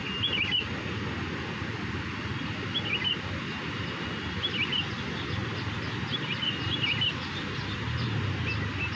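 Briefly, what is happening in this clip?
Sooty-headed bulbul (kutilang) calling.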